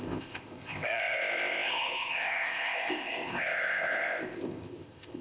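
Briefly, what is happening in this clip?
Goats bleating.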